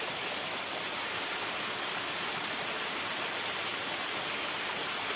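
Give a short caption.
Running water, a steady even rush of a stream or small cascade with no breaks.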